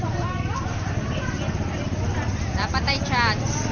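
Small motorcycle engine running steadily as the bike moves off, with voices of people nearby over it and a brief high-pitched call about three seconds in.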